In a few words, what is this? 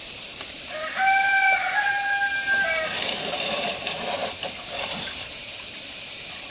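rooster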